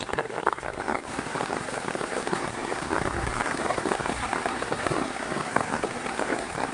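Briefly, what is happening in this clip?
Heavy rain pouring steadily, a dense patter of drops with a few sharper drop hits.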